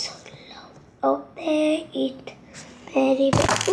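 A child's voice making short wordless sounds, a few times. Near the end comes a loud burst of handling noise as the recording device is moved.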